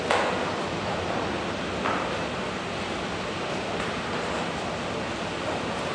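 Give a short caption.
Knife blade tapping now and then on a plastic chopping board while cutting a green capsicum.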